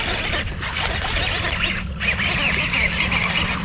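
Ducks calling, a rough run of repeated calls in two stretches with a short break about two seconds in, over a low steady hum.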